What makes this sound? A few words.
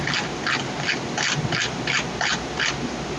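computer mouse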